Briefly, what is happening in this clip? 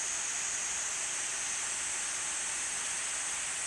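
Water pouring over a small two-step river weir: a steady rushing splash.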